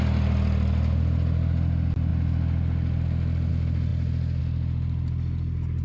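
Farm tractor engine running loudly at a steady pitch, cutting off suddenly near the end.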